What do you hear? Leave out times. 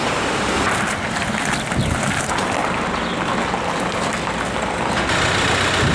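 City street ambience: a steady wash of road traffic.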